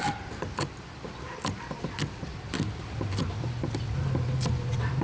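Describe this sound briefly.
Large kitchen knife chopping red chili peppers on a wooden cutting board.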